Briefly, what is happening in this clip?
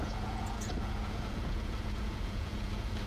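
A parked vehicle idling, heard as a steady low rumble with a steady hum and a few faint clicks.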